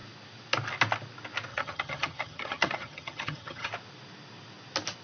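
Typing on a computer keyboard: a run of quick keystrokes starting under a second in and stopping about four seconds in, then a couple more keystrokes near the end.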